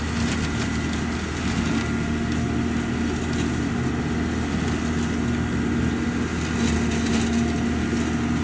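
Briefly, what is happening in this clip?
ODB LCT650 leaf vacuum running steadily at working speed, its engine and fan droning as raked dry leaves are sucked up the intake hose, with scattered crackles.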